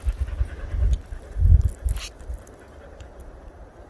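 Hard panting breaths with low muffled thumps, and a short crackle of dry brush about two seconds in, then it goes quieter.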